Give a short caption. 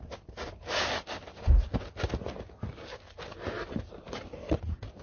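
Cardboard bobblehead box and its packaging being handled and opened: scraping, rubbing and tearing.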